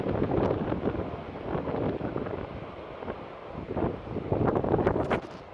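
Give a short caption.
Boeing 737 jet landing.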